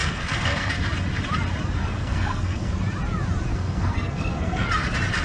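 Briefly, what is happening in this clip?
Outdoor fairground ambience: scattered distant voices over a steady low rumble, with two stretches where a brighter rushing noise swells up.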